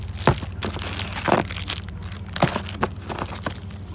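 Clear plastic packaging crinkling as bagged parts are handled and set down, in a series of sharp crackles, the loudest about half a second in.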